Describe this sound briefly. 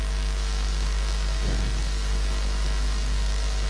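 Steady low electrical mains hum in the recording, with fainter steady tones above it and no change in level.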